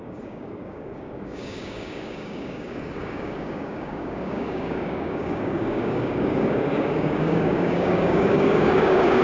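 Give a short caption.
Moscow metro train in the station.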